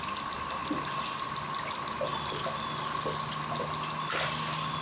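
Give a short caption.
Water lapping and plopping against the boat hull and dock, with birds chirping faintly, a steady thin hum throughout, and a couple of light knocks.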